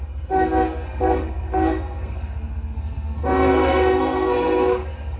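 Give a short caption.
Freight diesel locomotive's multi-chime air horn played as a horn show.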